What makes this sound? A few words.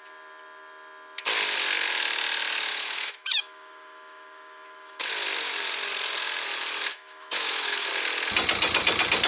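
air hammer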